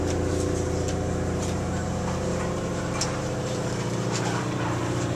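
Steady low drone of the yacht's engines: an even hum of several held low tones, with a few faint clicks over it.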